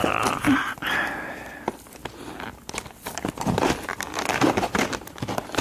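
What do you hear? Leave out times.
Stiff plastic blister packaging crinkling and crackling as hands flex and pry at it to open it, with irregular sharp clicks and snaps.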